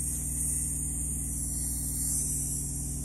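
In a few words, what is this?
hiss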